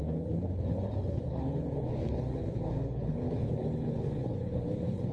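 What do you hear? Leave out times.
Demolition derby cars' engines revving up and dropping back over and over, several engines running at once.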